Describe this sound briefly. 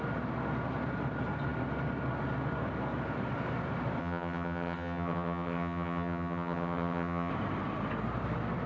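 Komatsu bulldozer's diesel engine running steadily under working load, heard close from the operator's seat.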